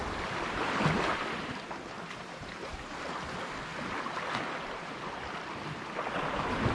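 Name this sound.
waves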